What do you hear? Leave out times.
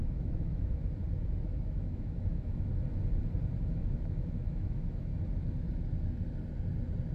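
Steady low rumble of a moving road vehicle, road and wind noise without speech.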